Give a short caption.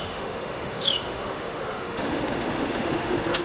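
A bird calling.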